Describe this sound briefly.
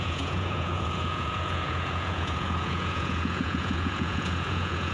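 Diesel engines of a Massey Ferguson 9500E and a Swaraj 855 tractor running steadily under load, pulling against each other on a taut chain in a tug-of-war, with a constant low hum.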